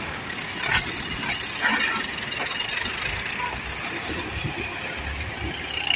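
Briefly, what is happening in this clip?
Farm tractor's diesel engine running steadily as the tractor pushes soil with its front blade.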